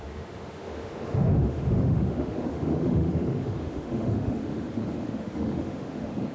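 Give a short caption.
Rumbling, hissing noise like thunder with rain.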